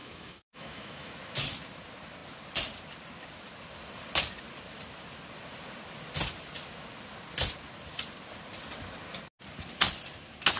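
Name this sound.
knocking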